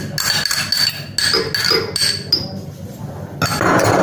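A metal spoon clinking and scraping against a small ceramic bowl as green chutney is scraped out: a run of light clinks with short ringing, then a pause and a brief rougher scraping sound near the end.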